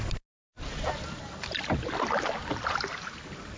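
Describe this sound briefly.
Kayak paddling: paddle blades dipping and splashing at an uneven pace, with water dripping and lapping along the plastic hull.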